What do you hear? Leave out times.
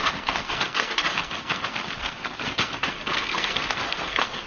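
Metal clinks and knocks of a folding fire pit and charcoal chimney starter being set up on river stones, over a low rumble.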